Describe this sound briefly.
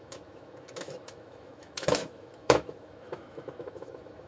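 Makita LXT cordless impact driver spinning in four short bursts, unscrewing the screws of a vacuum cleaner's plastic switch and regulator housing, its pitch dropping as each burst stops.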